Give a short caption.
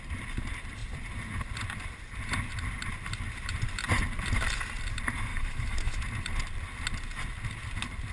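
Mountain bike riding downhill on a rough dirt trail: wind buffeting the camera's microphone in a steady low rumble, with the bike's frame and components rattling and knocking over bumps.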